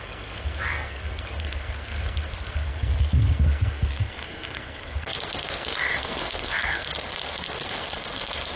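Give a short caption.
Crumb-coated fish fingers sizzling and crackling in hot oil in a steel karahi as they go in to deep-fry.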